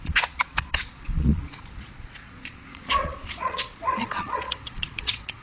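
Small dog giving three or four short whining yips close together about three seconds in, amid scattered sharp clicks.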